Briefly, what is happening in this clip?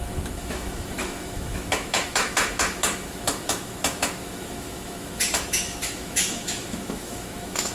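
Claw hammer driving nails into pallet-wood boards.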